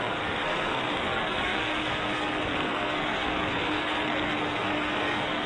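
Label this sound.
model airplane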